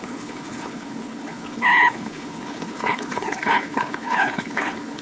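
Newborn Shetland sheepdog puppies squeaking: one sharp, high squeak about two seconds in, then a run of fainter squeaks.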